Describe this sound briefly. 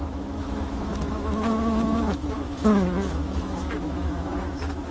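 Honeybees of an open-air colony built on exposed comb, buzzing steadily as a mass. Individual bees fly close past, their buzz sliding up and down in pitch.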